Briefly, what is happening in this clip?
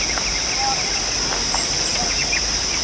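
Steady high-pitched drone of insects.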